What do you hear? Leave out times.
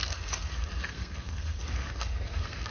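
Plastic snack wrapper crinkling in a macaque's hands, in short irregular rustles and crackles, over a steady low rumble.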